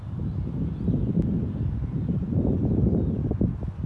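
Wind buffeting the microphone: an unsteady low rumble that swells up a moment in and keeps gusting, with a few faint clicks near the end.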